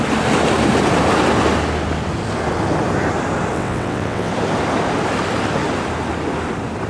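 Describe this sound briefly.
Surf on a sandy beach.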